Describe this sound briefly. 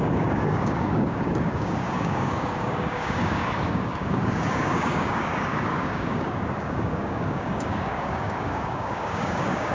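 Jet engine noise from a Boeing 777-300ER's twin GE90 turbofans as the airliner lands just past the microphone.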